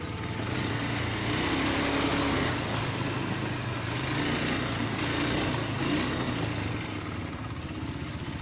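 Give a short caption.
Quad bike (ATV) engines running and revving through mud, the pitch rising and falling as the riders speed up and slow down.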